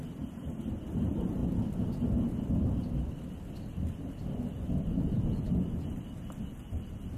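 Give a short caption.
Thunder.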